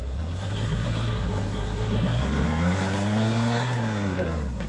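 Four-wheel-drive's engine revving under load on a steep off-road climb. The revs rise, ease off, climb to a peak about three and a half seconds in, then fall away.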